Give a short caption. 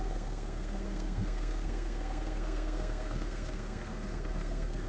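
Boat engine running steadily at low, idle-like speed, a constant low rumble with a faint steady hum above it.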